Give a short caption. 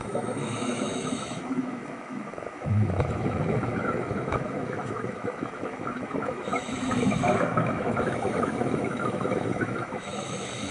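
Scuba diver breathing through a regulator underwater.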